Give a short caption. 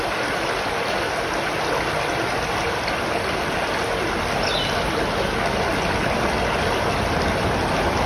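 Shallow creek water trickling and flowing over rocks in a steady wash.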